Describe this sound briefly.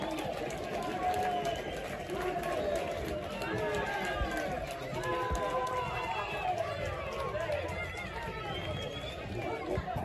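A small crowd of football spectators talking and calling out over one another.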